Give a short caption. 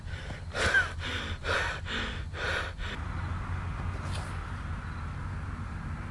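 A person panting hard after running.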